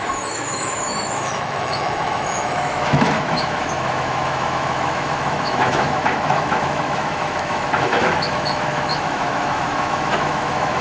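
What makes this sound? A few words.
garbage truck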